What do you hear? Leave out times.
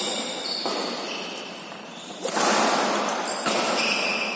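Badminton doubles rally in a reverberant hall.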